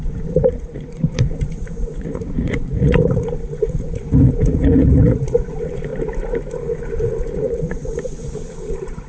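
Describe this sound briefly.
Muffled underwater sound picked up by a submerged camera while snorkelling: a steady low hum with irregular thumps and knocks from water moving against the camera, and scattered sharp clicks.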